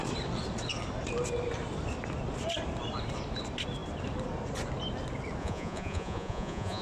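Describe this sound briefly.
Open-air tennis court ambience: a steady background with faint distant voices, a few short bird chirps, and several sharp knocks scattered through.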